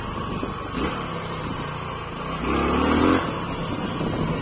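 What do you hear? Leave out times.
Suzuki V-Strom 250's single-cylinder engine pulling under throttle, with several short surges as the throttle is opened.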